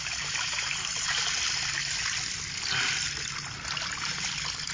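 Water from a garden hose spraying onto the plastic bed of a toy dump truck, splashing and washing out wet mud and sand. A steady spatter that swells briefly about three seconds in.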